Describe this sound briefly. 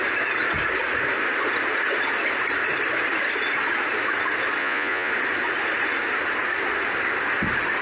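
Floodwater of the Kosi River rushing through the barrage: a loud, steady rush of turbulent water.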